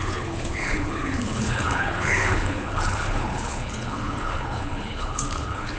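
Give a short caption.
Eating rice and curry by hand: scattered sharp clicks of chewing and lip smacks, with fingers mixing rice on a steel plate, over a low steady hum.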